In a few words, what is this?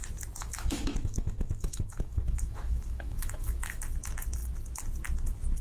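rabbit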